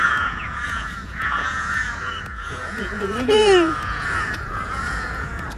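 Many crows calling overhead in a dense, overlapping chorus, with one louder call a little past halfway.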